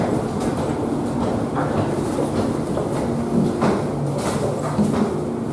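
Steady low hum of a ferry's onboard machinery filling a steel stairwell, with footsteps climbing the stairs about once a second.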